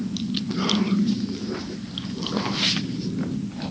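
Footsteps crunching over twigs and litter on a forest floor, with scattered small cracks over a low, steady rumble.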